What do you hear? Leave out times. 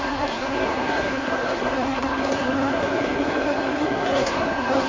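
Steady running noise heard from inside a Škoda ForCity Smart Artic tram in motion.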